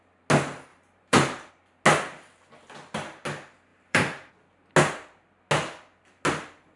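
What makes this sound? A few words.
hammer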